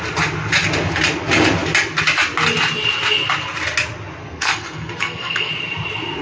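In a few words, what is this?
water tap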